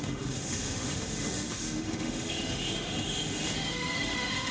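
Busy street traffic: car and motorbike engines running and passing in a steady low rumble. A vehicle horn sounds steadily for about a second near the end.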